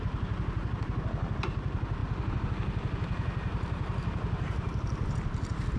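Motorcycle engine idling close by: a steady, fast, low pulsing, with a single sharp click about a second in.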